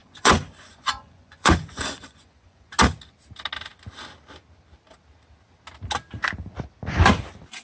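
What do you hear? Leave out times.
Manual clamshell post hole digger jabbed again and again into hard, bone-dry ground.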